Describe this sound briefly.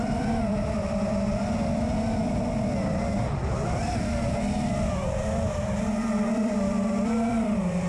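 Five-inch FPV quadcopter's four DYS 2306 2500kv brushless motors and Ethix S3 props, heard from on board, whining steadily. Their pitch dips and rises again several times as the throttle is eased off and pushed on.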